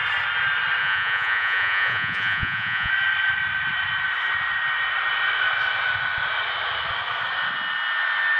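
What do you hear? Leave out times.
Avro Vulcan XH558's Olympus turbojets running on the ground, heard as a steady high whine of several close tones over a rushing roar.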